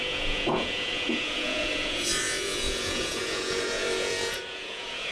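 Electric log saw running with a steady motor whine; about one and a half seconds in, its big circular blade cuts through a wooden split for a couple of seconds, a harsh hissing rasp that ends as the cut finishes, and the saw runs on.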